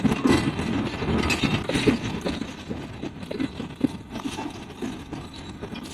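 Awam Express passenger coaches rolling past, their wheels clattering over the rail joints in a quick, irregular run of clicks and knocks over a low rumble, slowly getting quieter.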